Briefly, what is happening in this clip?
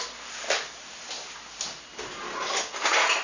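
A metal measuring spoon clinking and scraping against a glass mixing bowl while a cornflour and pineapple-juice mixture is stirred. Soft handling noises come first.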